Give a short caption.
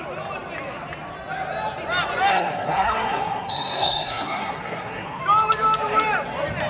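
Scattered shouting from coaches and spectators during a wrestling bout.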